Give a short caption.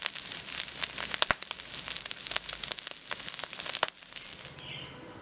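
Minced beef sizzling and crackling as it fries on a large iron tawa, dense pops over a steady hiss.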